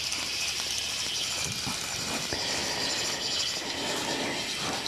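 Inline ice-fishing reel cranked fast, giving a steady whir as the line and a hooked yellow perch are wound up.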